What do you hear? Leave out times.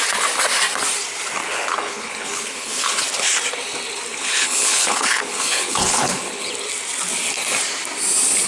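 Hands in nitrile gloves working a CV joint boot and its clamps: scattered clicks, rustles and light metal knocks as the boot clamp is crimped with clamp pliers, over a faint steady hum.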